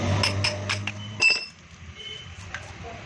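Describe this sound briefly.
Sharp metallic clinks and taps from the steel stator and copper windings of an A/C compressor motor being stripped for copper.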